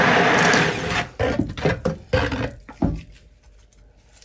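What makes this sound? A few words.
stick blender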